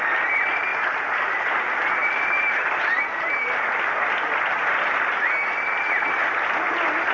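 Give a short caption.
Audience applauding, with a few short high-pitched tones over the clapping.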